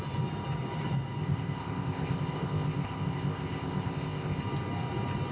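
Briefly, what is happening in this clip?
Airliner cabin noise on the approach to landing: the steady low rumble of the jet engines and rushing air, with faint steady whining tones above it.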